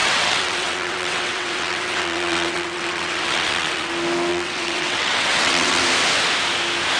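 Radio-controlled model P-51's motor and propeller droning, with heavy wind rush over the onboard camera's microphone. The drone's pitch shifts a little now and then.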